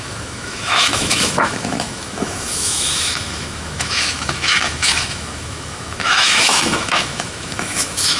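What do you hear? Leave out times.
Pages of a hardcover photobook being turned by hand.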